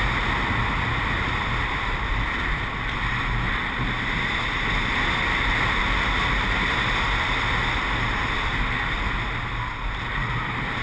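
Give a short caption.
Steady rush of airflow over the camera microphone of a paraglider in flight, with a couple of brief knocks late on.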